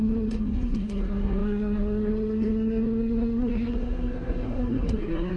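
Honda Civic EK4 rally car's engine running hard at high revs, heard from inside the cabin. Its pitch climbs slowly, then drops sharply about four and a half seconds in, with a few sharp clicks and knocks over it.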